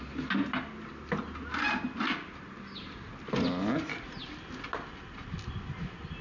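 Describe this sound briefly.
Fish being laid into a stainless-steel bix smoker.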